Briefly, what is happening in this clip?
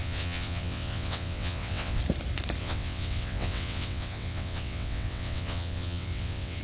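Open fire burning through felled, dried brush and logs, crackling with many sharp irregular pops over a steady low rumble.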